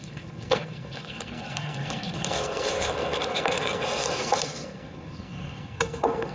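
Wire whisk stirring milk custard in a saucepan: a steady swishing stir with sharp clinks of the whisk against the pan, the two loudest near the end.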